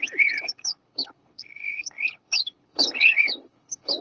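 Designed bird-call ambience of sampled bird chirps, scattered at random by Sound Particles: about five short bursts of quick, gliding chirps and warbles, with dead silence between them.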